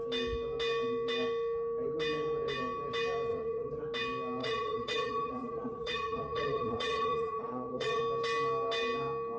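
Temple bell rung in a steady rhythm: strikes in groups of three about half a second apart, a new group every two seconds or so, its tone ringing on between strikes.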